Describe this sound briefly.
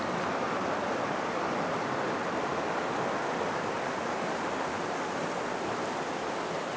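Steady rushing of a clear mountain creek flowing over rocks and small rapids.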